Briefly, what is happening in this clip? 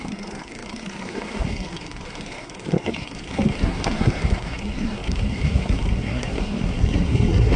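A Specialized Fuse hardtail mountain bike descending a dirt trail: tyres rolling over dirt, with the frame and chain clattering and knocking over bumps, under gusty wind rumble on the action camera's microphone.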